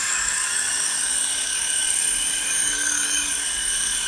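Small electric motors and rotors of an iPhone-controlled 3-channel toy R/C helicopter in flight, a steady high-pitched whine that rises briefly in pitch at the start.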